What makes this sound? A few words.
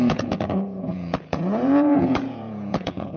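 car exhaust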